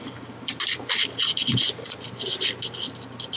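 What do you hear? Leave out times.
A square sheet of origami paper being folded and creased by hand: irregular crinkles, rustles and short scrapes of paper.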